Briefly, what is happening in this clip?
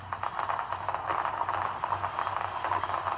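Fireworks popping and crackling, heard through a TV's small speaker.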